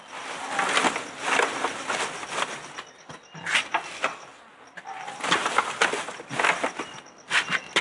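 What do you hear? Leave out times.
Chickens clucking.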